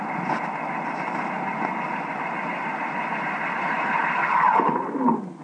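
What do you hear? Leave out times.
Ice auger drilling through the lake ice, heard underwater: a steady, loud running noise.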